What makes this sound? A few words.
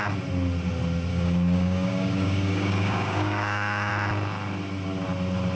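car engine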